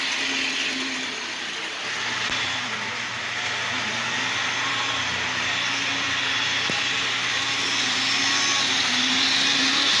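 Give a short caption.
Model train running around the layout.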